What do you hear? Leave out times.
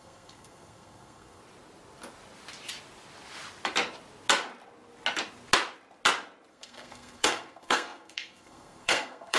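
Claw hammer tapping hard, metal on metal, on a stubborn steel pin in a Craftsman mower's self-propel wheel drive.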